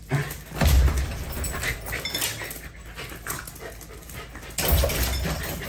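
Excited corgi panting as it jumps up on its hind legs, its paws scuffing and thumping on a tile floor. There is a sudden thump about half a second in, and the scuffling gets louder near the end.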